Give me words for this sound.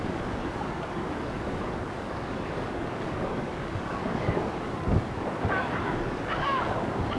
Soundscapes > Nature
lake shore-day 2
Ambient recording in a lake shore. Medium wind. Some seagulls and dogs might be heard.
dogs, lake, shore, waves, wind